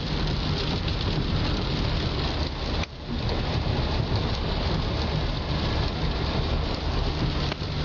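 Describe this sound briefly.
Heavy rain beating on a moving car, heard from inside the cabin, mixed with the hiss of tyres on the flooded road.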